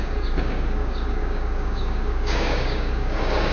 Beitou, Taipei - Construction
Construction, Sony PCM D50 + Soundman OKM II